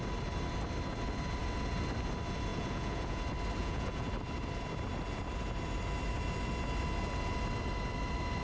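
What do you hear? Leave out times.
UH-60 Black Hawk helicopter in flight, heard from inside the cabin: loud, steady rotor and turbine noise with a constant high whine.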